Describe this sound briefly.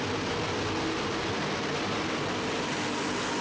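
Engines of a pack of small single-seat race cars running together as they lap the oval, a steady dense buzz that shifts slightly in pitch as the cars go by.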